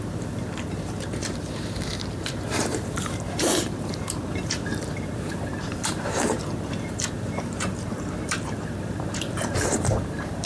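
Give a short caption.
Close-miked eating: mouth sounds of chewing rice and canned tuna, with scattered wet clicks and lip smacks over a low steady hum.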